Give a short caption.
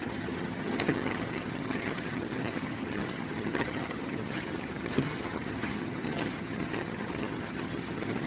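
Wooden spatula stirring pasta through a simmering cream sauce in an enameled cast-iron skillet: a steady bubbling sizzle, with a few sharp knocks of the spatula against the pan.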